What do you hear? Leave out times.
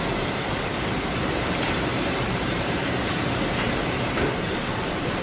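SEMAC SMBL-206 hydraulic multi-spindle vertical boring machine running as it drills wooden workpieces: its 16 downward-facing spindles make a steady loud mechanical whir, with a few sharp knocks.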